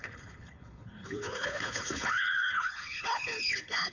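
Water splashing in a galvanized metal washtub as small children reach in for apples, with children's high-pitched squeals and voices over it, loudest in the second half.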